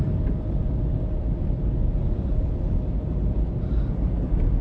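Steady low rumble of a car driving through a flooded street, heard from inside the cabin.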